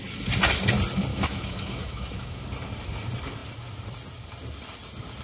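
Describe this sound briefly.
Percheron–Standardbred cross draft mare skidding a log through snow: steps crunching in the snow, harness clinking and the log dragging.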